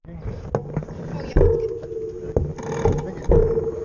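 Sharp knocks and rubbing on a bike-mounted action camera, about one a second, over a steady ringing tone.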